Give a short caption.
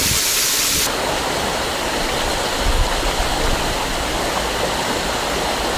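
River current rushing over rocks, a steady rush of water.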